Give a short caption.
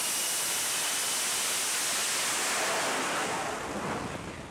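F-35B Lightning II's F135 jet engine running loudly: a dense jet noise with steady high whining tones, some of them gliding down in pitch. The sound shifts abruptly several times.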